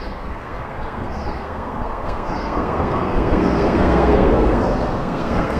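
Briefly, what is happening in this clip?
A motor vehicle approaching.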